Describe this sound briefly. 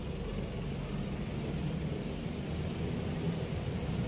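Road traffic: vehicle engines running and passing, with a steady hum, and horn toots.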